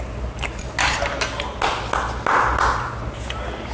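Glass liquor bottle and small glass clinking and tapping on the table: about five sharp clinks in quick succession, some with a brief ring.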